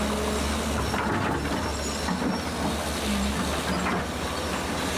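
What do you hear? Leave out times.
Heavy diesel construction machinery running steadily with a deep engine hum, broken by a few short knocks.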